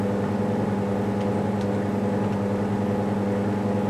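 Steady low electrical hum with a buzzy row of overtones from powered-up valve-amplifier test-bench equipment, unchanging throughout.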